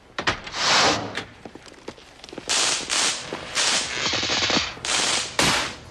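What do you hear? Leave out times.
A series of loud, sharp bangs and crashes with reverberation.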